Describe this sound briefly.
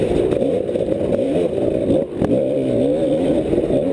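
Kawasaki KDX 200's two-stroke single-cylinder engine running hard under a dirt-bike rider, its note rising and falling constantly as the throttle is worked over a rough trail.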